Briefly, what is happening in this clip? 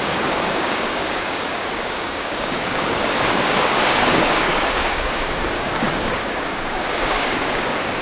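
Small waves breaking and washing up a sandy beach.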